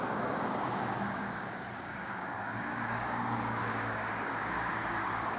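Road traffic: cars passing, a steady rush of tyre and engine noise.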